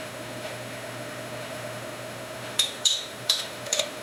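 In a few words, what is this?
spoon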